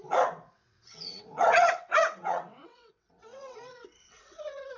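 Dachshund barking: about four short, sharp barks, then whining with a wavering pitch in the second half.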